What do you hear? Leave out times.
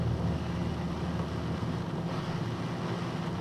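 Box truck driving at about 35 mph on a rain-soaked road, heard from inside the cab: steady engine and road drone under a hiss of rain and tyre spray.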